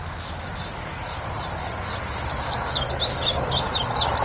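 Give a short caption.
Steady high-pitched insect trill, cricket-like, over a low rumble.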